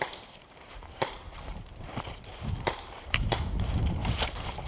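Hurried footsteps crunching through deep dry leaf litter, with irregular sharp snaps and crackles. A low rumble of movement against the microphone joins in and grows louder about three seconds in.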